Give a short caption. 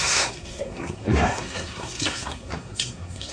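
Close-miked eating sounds of a person eating rice and dal by hand: wet chewing and mouth clicks and smacks.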